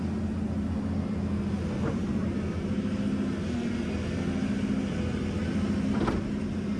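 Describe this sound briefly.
Volvo EC700 excavator's diesel engine running steadily with a low hum, heard from inside the cab as the machine digs.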